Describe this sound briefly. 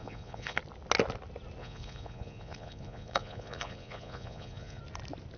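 A metal ladle clinking against a stainless steel cooking pot and a ceramic bowl as soup is dished up: a handful of separate sharp clinks, the loudest late on with a short ring.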